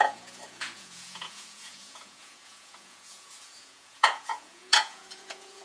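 Handling knocks as a wooden pole and a round white board are moved and fitted together: several separate sharp taps and clacks, the loudest a little over four seconds in and again at about five seconds.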